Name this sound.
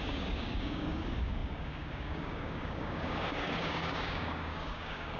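wind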